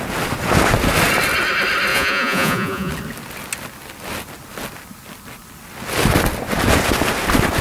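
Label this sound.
horse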